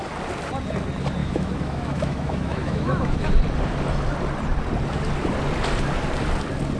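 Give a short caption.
Seashore ambience: wind buffeting the microphone over small surf breaking at the water's edge, with scattered voices.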